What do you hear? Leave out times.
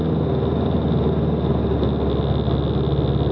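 Single-engine Van's RV light aircraft's piston engine and propeller running steadily at cruise power, heard from inside the cockpit with airflow noise over the canopy.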